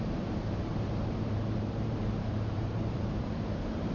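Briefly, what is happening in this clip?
Steady drone of a Diamond DA62's twin turbo-diesel engines and propellers in cruise flight: an even low hum over a constant rush of air noise, unchanging throughout.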